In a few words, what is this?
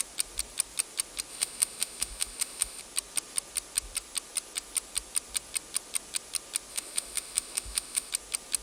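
clock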